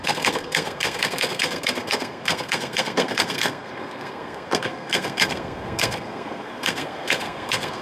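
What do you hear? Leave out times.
Portable manual typewriter, keys clacking as a poem is typed.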